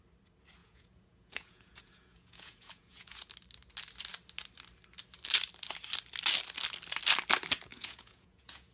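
The foil wrapper of a 1996 Upper Deck SP hockey card pack being torn open and crinkled in the hands. The rapid crackling starts about one and a half seconds in and is loudest past the middle.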